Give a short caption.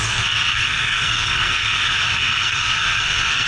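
Steady rushing wind and road noise on a camera travelling along a paved road.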